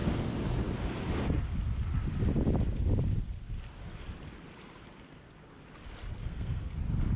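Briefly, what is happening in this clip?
Ocean waves breaking and washing over coastal rocks, with wind buffeting the microphone.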